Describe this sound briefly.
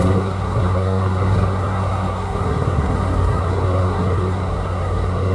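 Mercedes-AMG G 63's twin-turbo V8 running in a string of cut-together shots: a steady low drone.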